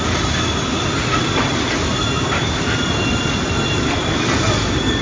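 Steady rumble of factory machinery, with a thin high squeal running throughout and a second squealing tone joining in the middle, like metal wheels or pulleys running under load.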